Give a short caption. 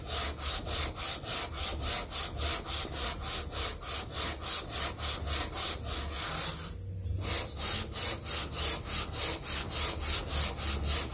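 Aluminium cylinder head of a Kawasaki FH721D V-twin being lapped by hand on an abrasive sheet over a flat plate.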